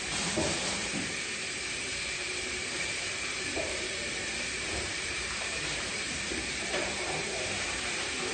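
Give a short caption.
Steady hiss with a few light knocks and clinks of bowls, pots and meat being handled at a kitchen sink and table.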